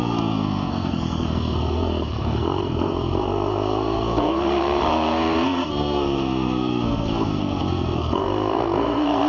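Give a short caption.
Pit bike's single-cylinder four-stroke engine being ridden hard, revving up and dropping back again and again as it accelerates, shifts and slows for the turns.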